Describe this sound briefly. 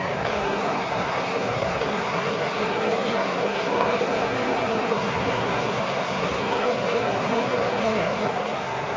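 Vehicle engines running steadily.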